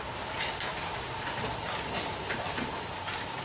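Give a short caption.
Front door lock and door being handled: faint scattered clicks and light knocks over a steady hiss as the lock is picked and the door is pushed open.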